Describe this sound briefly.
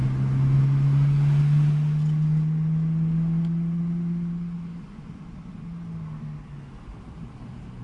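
Lexus IS200's 1G-FE straight-six pulling the car on the road, heard from inside the cabin, running on a freshly fitted Speeduino standalone ECU during initial street tuning.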